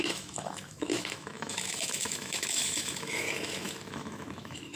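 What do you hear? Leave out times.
Close-up biting and crunching of a frozen blue ice block, sharp crackly crunches with chewing between them.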